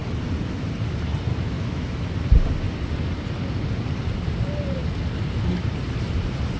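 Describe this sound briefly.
Steady outdoor weather noise.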